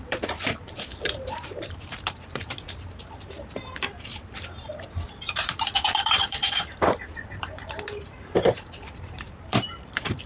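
Steel spoons clicking and scraping on plates as samosas are broken up, in scattered separate clinks. About five and a half seconds in comes the loudest stretch, a quick flurry of ringing clinks as a small steel bowl is tipped and knocked against a plate.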